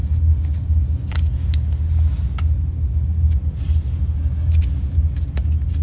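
Cellophane sleeve on a cigar crinkling and clicking softly now and then as fingers turn it, over a low steady hum.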